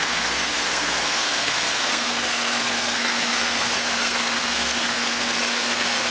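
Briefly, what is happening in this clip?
Milking parlor's automatic line wash running: a loud, steady rush of water and air through the milking units and lines, with a faint hum underneath.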